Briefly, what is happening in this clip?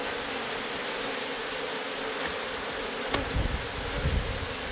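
A mass of Africanized honey bees buzzing in a steady drone.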